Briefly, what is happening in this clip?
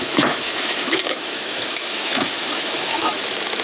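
Scattered sharp metallic clicks, clinks and scrapes of hand work: a flat screwdriver prying the lid off a metal tin, and the tin and its lid being handled. The clicks come in clusters.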